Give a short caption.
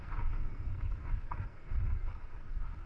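Mountain bike rolling downhill over loose gravel and dirt, tyres crunching, with wind buffeting the action camera's microphone as a heavy uneven rumble. A few sharp knocks from the bike jolting over bumps.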